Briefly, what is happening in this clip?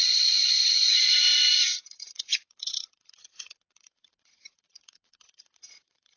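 Milling machine spindle running and drilling small holes in a metal plate.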